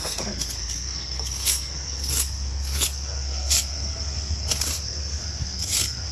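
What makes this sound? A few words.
broom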